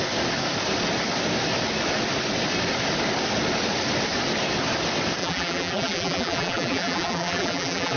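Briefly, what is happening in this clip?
S.P.L.Co. #28 steam locomotive running along the track, heard from its cab: a loud, steady rush of running gear, rails and steam.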